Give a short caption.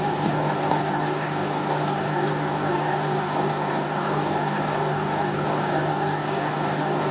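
Steady low hum of aquarium equipment running, with a couple of faint clicks.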